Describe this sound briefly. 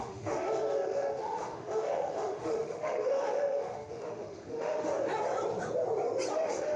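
Many shelter dogs barking and yipping at once, a continuous overlapping din with no let-up.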